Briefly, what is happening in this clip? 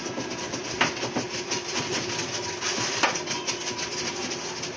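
Electric ice block crusher running with a steady motor hum and a dense, continuous rattle, with a few sharp knocks along the way.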